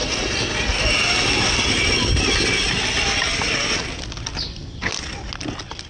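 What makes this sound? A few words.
RC car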